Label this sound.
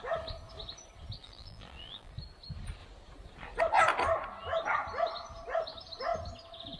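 dog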